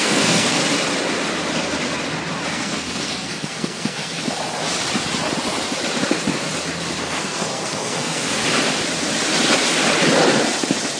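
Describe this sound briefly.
Snowboard sliding over groomed snow, a rushing scrape that swells and fades as the rider carves turns, with wind buffeting the microphone.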